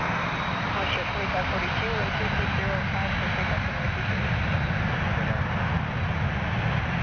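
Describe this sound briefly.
Jet airliner engines on the takeoff roll: a steady distant roar that grows slightly louder.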